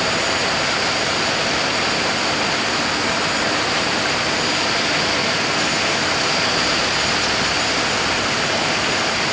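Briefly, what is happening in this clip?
Steady, loud rushing noise with a few faint steady hums running through it, unchanging throughout.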